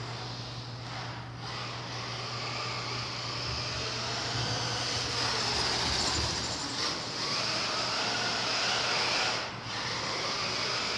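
Small electric RC car motor whining as the car drives, the pitch rising and falling with the throttle. The whine drops out briefly twice, once near the start and once near the end.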